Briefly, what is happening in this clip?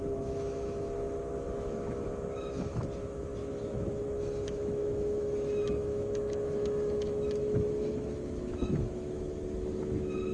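Steady drone of a boat engine running on the water, with light clicks and ticks from a spinning reel being reeled in.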